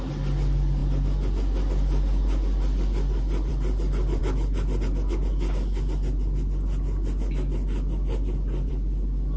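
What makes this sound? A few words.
marker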